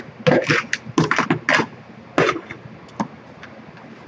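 A spoon scraping and tapping against plastic mixing bowls as a thick wet mixture is scraped out: a quick run of short knocks and scrapes, the last one the loudest, then a few faint clicks.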